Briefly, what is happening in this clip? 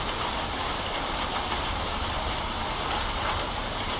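Steady rain falling: an even hiss with a couple of faint ticks of drops.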